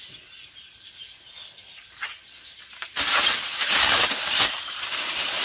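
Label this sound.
insect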